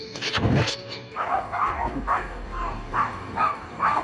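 A short, loud rush of noise about half a second in, then a dog barking over and over, about two to three barks a second.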